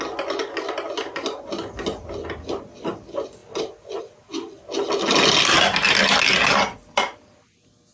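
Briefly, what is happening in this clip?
Plastic toy building blocks and track pieces clicking into place.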